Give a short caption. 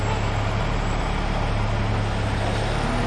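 Road and traffic noise heard while riding along a street.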